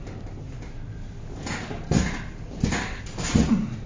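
A woman lets out a few short, breathy groans and whimpers in the second half, the last one a rising pained whimper. They come as her hip is pressed in a side-lying chiropractic adjustment.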